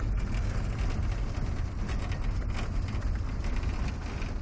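A van driving along a road, heard from inside the cab: a steady low engine and road rumble with a rushing hiss over it.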